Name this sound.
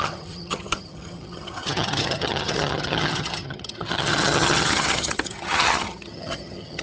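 coffee grinder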